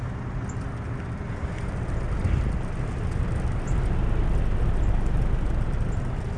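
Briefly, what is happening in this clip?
Lennox 1.5-ton straight-cool mini-split outdoor unit running steadily in cooling mode: the condenser fan's air rush over the compressor hum.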